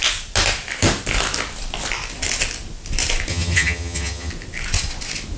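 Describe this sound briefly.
Plastic bag crinkling and light taps as a spool of PVA 3D-printer filament is handled.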